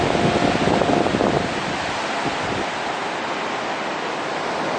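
Steady rush of surf breaking over the rocks at the foot of a sea cliff, heard from the clifftop above.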